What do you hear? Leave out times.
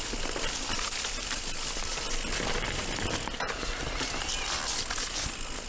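Electric mountain bike ridden fast along a dirt singletrack: continuous tyre noise and a low rumble, with frequent short rattles and clicks as the bike goes over bumps.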